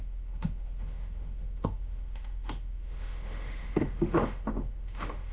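Small metal clicks and knocks of a milling attachment's steel spindle head being lifted off and handled, with a brief rub and a cluster of louder knocks about four seconds in.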